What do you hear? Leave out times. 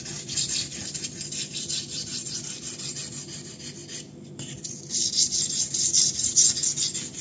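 Ganzo Firebird F759M knife's 440C steel blade being stroked over and over on a wet Binsui 1000-grit Japanese natural whetstone, a repeated scraping. This is the 1000-grit stage that works out a slightly bent edge.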